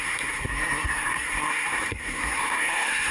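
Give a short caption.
Snowmobile's two-stroke engine running and revving up and down under changing throttle.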